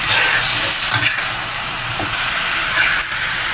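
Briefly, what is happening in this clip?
Pork pieces sizzling in a sauce being cooked down in a coated frying pan.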